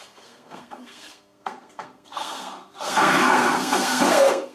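Woodworking on a wooden birdhouse: a run of short scraping strokes, then a loud rasping noise for about a second and a half, about three seconds in.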